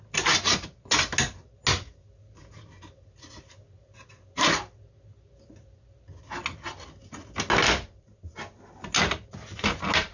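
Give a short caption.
3D-printed plastic Fowler flap rib and its lever linkage worked back and forth by hand, the plastic parts clacking and knocking in a string of separate sharp clicks with short pauses between them.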